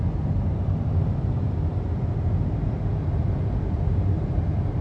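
Steady low rumble of road and engine noise inside a car cabin cruising at highway speed.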